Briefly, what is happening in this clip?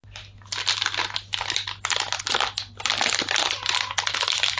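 Plastic wrapping of a WD Red 4TB hard drive crinkling and tearing as it is pulled open by hand.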